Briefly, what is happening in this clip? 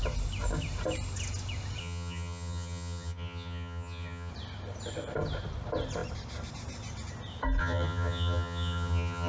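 Songbirds calling in repeated series of short, high chirping notes, with occasional sudden knocks and flutters as birds land on and leave the backyard feeders.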